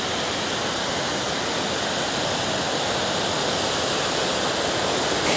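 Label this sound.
weir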